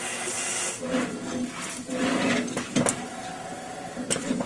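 PVA 1000 conformal coat dispenser running a program, its motion system whirring as it moves the film coat head over a circuit board. There is a hiss in the first second and a few sharp clicks later on.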